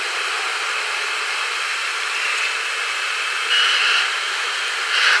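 Jet airliner's engines and cabin air heard from a window seat while the plane taxis: a steady hiss, swelling briefly with a thin high whine about four seconds in and rising again near the end.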